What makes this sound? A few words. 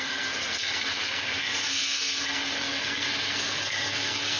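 train bell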